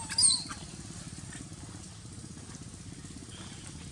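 A young macaque gives a brief, shrill squeal about half a second in, over a steady low engine rumble like an idling motorcycle.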